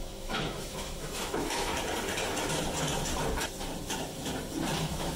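Screwdriver undoing the screws on a fan oven's sheet-metal back panel: faint scraping and scattered light clicks, with one sharper click about two thirds of the way through.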